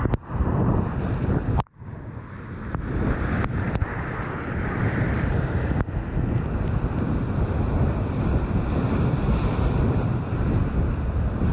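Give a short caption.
Whitewater rapids rushing and crashing around a kayak, with wind buffeting the point-of-view camera's microphone.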